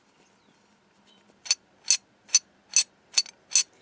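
Antique brass ice box latch being worked by hand: six sharp metallic clicks of the latch mechanism, about two a second, starting a little under two seconds in.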